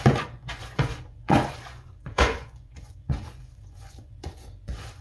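Oiled hands kneading a soft, sticky yeast dough in a plastic bowl: a string of irregular wet slaps and thuds as the dough is pressed and turned against the bowl, the strongest about a second and a half and two and a half seconds in.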